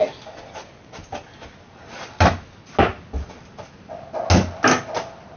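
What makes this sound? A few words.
ball bouncing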